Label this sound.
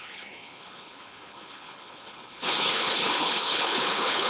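jet lighter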